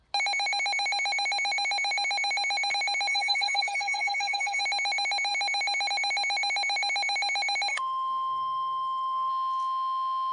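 Midland handheld NOAA weather radio going off for a severe thunderstorm warning. After the tail of a buzzing alert-header data burst, the radio's own alert alarm pulses rapidly for about seven and a half seconds. Then a single steady warning alarm tone from the broadcast plays through its speaker until near the end.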